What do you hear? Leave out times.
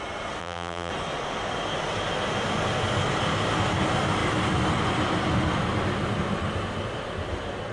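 Street traffic on a riverside road with tram tracks, including a passing tram and a truck.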